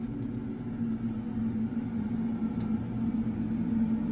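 Gas-fired ribbon burner forge running steadily on low at about 7 psi, a steady low hum with a faint click in the middle. The burner is on tick over while the new forge dries out.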